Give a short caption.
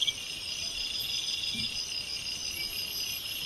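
A steady night chorus of crickets and other insects.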